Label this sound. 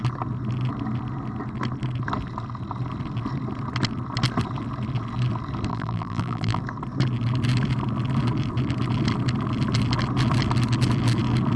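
bicycle riding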